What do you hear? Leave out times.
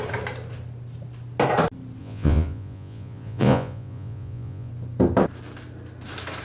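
Kitchen things being handled: about five sharp knocks and clatters of objects and cupboard items, with two spells of rustling, over a steady low hum.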